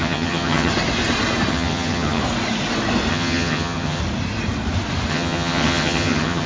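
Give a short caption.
Double-stack intermodal freight train's container well cars rolling past at close range, steel wheels running steadily on the rails.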